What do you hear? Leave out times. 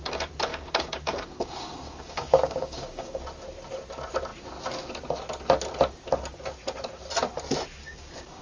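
Small metal crack clamps with brass thumbscrews being handled on a cello's wooden back: many light clicks, taps and scrapes as they are set in place and screwed tight.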